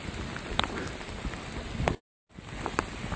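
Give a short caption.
Steady rain falling on forest and leaf litter, with scattered sharp drop ticks and the soft thuds of footsteps on a wet leafy trail.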